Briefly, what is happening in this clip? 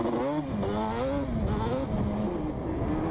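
Yamaha Banshee's twin-cylinder two-stroke engine, fitted with replica Toomey T5 expansion-chamber pipes, revving up and dropping off again and again as the quad is ridden hard on the throttle through the gears.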